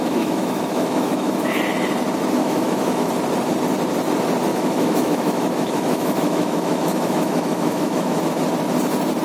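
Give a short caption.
Steady drone of a ship's machinery.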